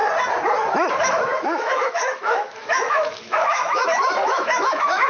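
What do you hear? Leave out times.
Many shelter dogs barking and yapping together in a constant, overlapping chorus.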